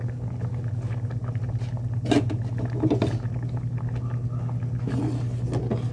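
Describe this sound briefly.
Pot of mung bean soup simmering on a stove.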